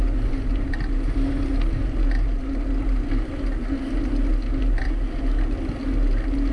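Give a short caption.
Wind rushing over the microphone of a camera on a moving bicycle, a steady low rumble with an even hum under it from the ride along the asphalt trail.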